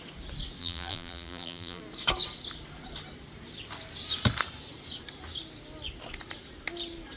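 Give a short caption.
Small birds chirping over and over in short high notes.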